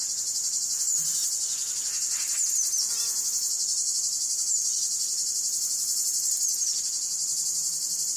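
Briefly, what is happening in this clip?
Dense chorus of crickets chirring: a steady high shimmer with many short chirps scattered through it.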